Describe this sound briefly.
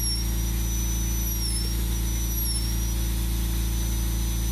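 High-speed rotary carving tool with a fine burr, running with a steady high whine while it carves wood.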